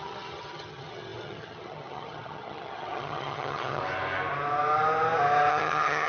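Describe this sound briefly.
Racing motorcycle engines on the main straight.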